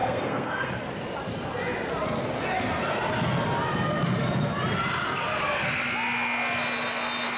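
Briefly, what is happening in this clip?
Crowd voices and shouting echoing through a gymnasium during a basketball game, with a basketball bouncing on the court floor.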